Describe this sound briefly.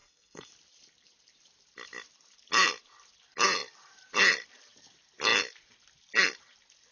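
Grey rubber pig dog toy giving out short pig-grunt noises each time it is squeezed.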